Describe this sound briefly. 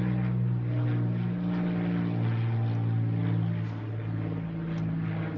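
A steady, pitched engine drone, its pitch shifting slightly now and then.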